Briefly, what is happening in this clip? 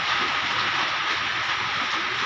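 Steady background hiss, with a few light metallic clicks of a wrench working at the tie rod end on the steering knuckle.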